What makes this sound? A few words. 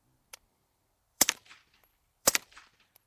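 suppressed rifle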